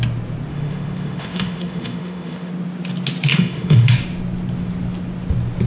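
Light, scattered clicks and taps of tweezers and gloved fingers handling a laptop's LCD panel and its cable connector, with a cluster of louder clicks about three and a half seconds in, over a steady low hum.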